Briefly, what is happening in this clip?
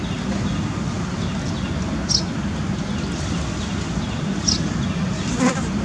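An insect buzzing over a steady outdoor hum.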